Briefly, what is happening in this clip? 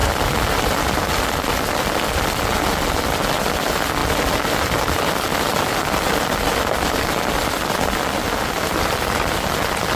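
Heavy rain falling steadily.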